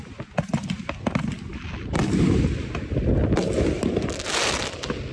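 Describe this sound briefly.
Aerial fireworks launching and bursting overhead.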